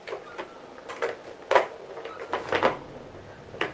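Blue plastic three-tier cat track tower toy clicking and knocking as a kitten bats its balls around the tracks: about eight faint, separate clicks at uneven intervals.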